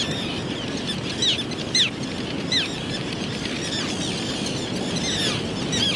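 Common terns calling: short, high, sharply falling notes, repeated irregularly, over a steady low rushing background.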